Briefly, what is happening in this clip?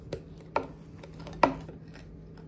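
Kitchen utensils and dishware knocking and clinking in irregular light taps.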